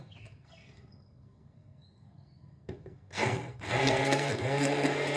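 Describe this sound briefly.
Electric hand blender running in a steel pot of yogurt and milk, mixing lassi.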